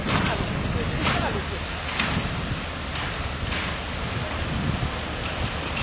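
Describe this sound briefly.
Fire engines' diesel engines running steadily in a low rumble, with indistinct voices of people around them and a few irregular clicks.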